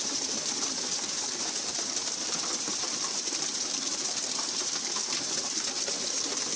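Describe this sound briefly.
Steady rushing hiss of water: the spray jets and splashing sea alongside a pole-and-line tuna boat.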